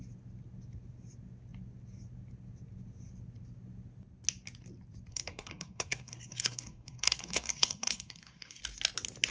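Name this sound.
plastic wrapper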